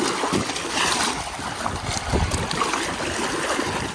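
Water splashing and trickling around a small homemade catamaran floating on a river current.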